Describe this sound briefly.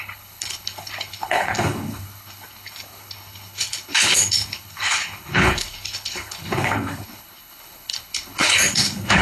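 A spaniel's front paws striking the front of a closed kitchen drawer, three sharp thumps that rattle it.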